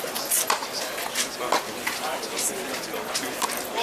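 Tennis balls struck by racket strings in a practice rally: three sharp pops, the first two about a second apart, the third about two seconds later, over a murmur of spectators' voices.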